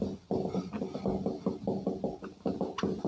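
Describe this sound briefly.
Whiteboard being wiped clean with a duster: fast, repeated rubbing strokes across the board, with a few short pauses.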